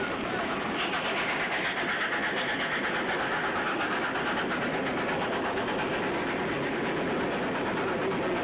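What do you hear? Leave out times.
Steam train passing close below on the Folkestone Harbour branch, headed by the three-cylinder Bulleid light Pacific 34067 Tangmere: a loud, continuous din of coaches running on the track and locomotive exhaust.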